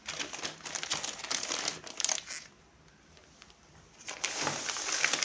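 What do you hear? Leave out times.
Crinkling of a plastic packet of balloons and rustling of deflated latex balloons as they are handled.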